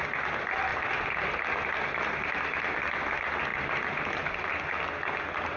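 A small crowd applauding: many separate hand claps that ease off near the end.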